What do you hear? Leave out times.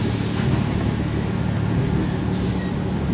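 Rubber-tyred Alstom MP05 metro train running, heard from inside the front car: a steady low rumble.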